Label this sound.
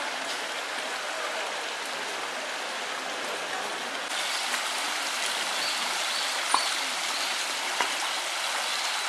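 stream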